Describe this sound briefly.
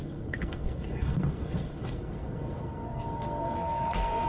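Light clicks and taps of trading cards and a plastic card holder being handled in gloved hands.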